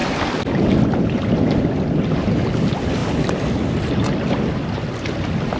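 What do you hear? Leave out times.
Wind blowing over the microphone, a steady low rumble, with a few faint ticks.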